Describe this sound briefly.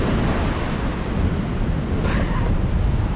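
Sea surf breaking on the beach at high tide, mixed with strong wind buffeting the microphone, swelling and easing in slow surges.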